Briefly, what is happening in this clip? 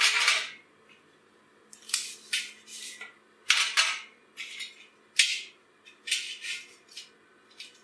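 Steel parts handled on a slatted steel workbench: irregular clinks and knocks as a steel rod axle and a square steel tube are set down and moved.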